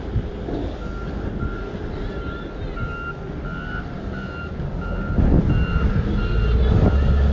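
Reversing alarm of a road-work vehicle beeping steadily, about two beeps a second, starting about half a second in. Under it, wind rushes on the microphone, louder in the second half.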